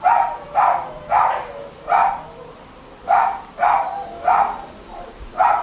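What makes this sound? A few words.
dog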